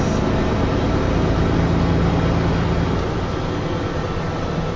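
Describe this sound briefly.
Mercedes-Benz Citaro C2 city bus engine pulling under load.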